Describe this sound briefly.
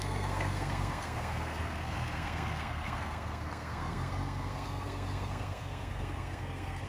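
A motor running with a steady low hum over a constant wash of water noise.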